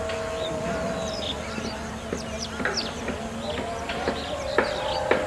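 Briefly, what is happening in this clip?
Outdoor wetland ambience: a steady drone of a few held tones, with many short, high bird chirps scattered over it.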